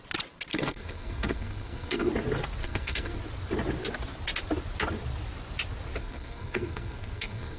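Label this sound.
lathe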